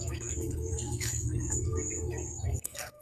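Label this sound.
animal chirp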